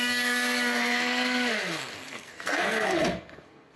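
Hand-held immersion blender motor running steadily as it purees watermelon chunks in a steel pot. It is switched off a little under two seconds in and winds down with a falling pitch, then gives a brief burst that rises and falls in pitch about three seconds in.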